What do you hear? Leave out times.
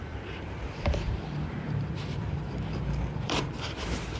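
A knife blade scraping and cutting at a cardboard box and its packing tape and plastic wrap.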